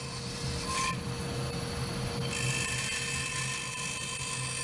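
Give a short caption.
Band saw running steadily and cutting a block of black walnut.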